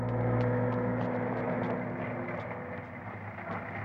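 A motor vehicle's engine running steadily, cutting in suddenly after silence, with faint light clicks scattered through it.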